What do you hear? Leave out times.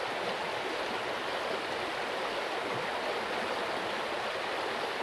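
Water flowing in a small ditch, a steady, unbroken babbling rush.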